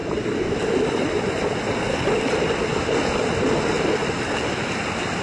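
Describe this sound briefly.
Rushing whitewater of a river rapid.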